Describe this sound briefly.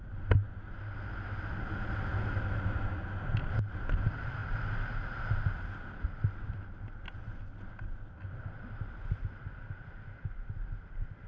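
Skis sliding and scraping over groomed snow during a downhill run, with rushing air noise on the camera's microphone and scattered sharp knocks.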